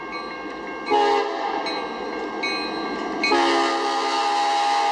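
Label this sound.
train horn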